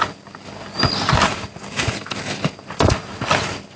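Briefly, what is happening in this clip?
Scattered sharp knocks and taps at irregular intervals, a few in quick clusters.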